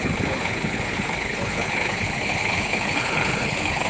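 A car fire burning fiercely, with a steady rushing hiss and irregular crackling.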